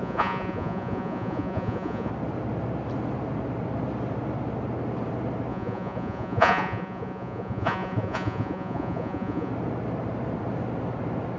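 Wooden half-staffs clacking together in sparring: about six sharp knocks, the loudest about six and a half seconds in and a quick pair shortly after, over a steady hum.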